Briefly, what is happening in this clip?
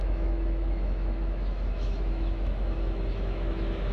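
V/Line N class diesel locomotive running at low power as it moves slowly during shunting, a steady engine drone with a gently pulsing hum over a low rumble.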